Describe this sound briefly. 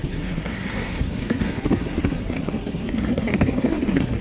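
Mountain bike rolling fast down a dirt trail: tyres running over leaves and packed dirt, with the bike rattling over bumps and wind buffeting the helmet-mounted camera's microphone.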